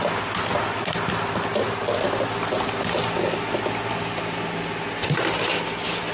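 Plastic RC crawler body shell being handled and lifted off its chassis: scattered light clicks and knocks, the loudest cluster a little before the end, over a faint steady low hum.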